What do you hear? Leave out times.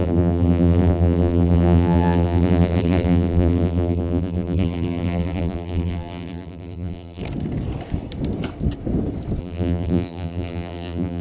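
Mountain bike ridden over a rough dirt and gravel track, heard through a handlebar-mounted GoPro.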